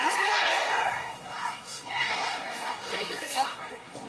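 Several children's voices talking and calling out over one another, with one voice held on a long note during the first second.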